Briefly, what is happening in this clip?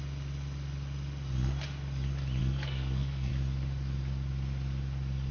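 An engine running steadily off to one side, a constant low hum.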